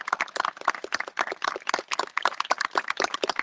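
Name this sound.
applause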